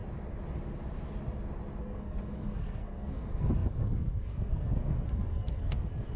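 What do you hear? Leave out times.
Steady low rumbling noise of a bicycle ride.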